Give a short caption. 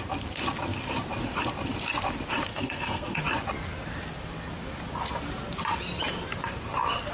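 Vegetables being cut on a bonti, a curved blade fixed upright.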